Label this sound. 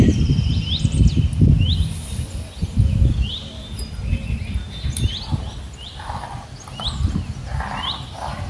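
bird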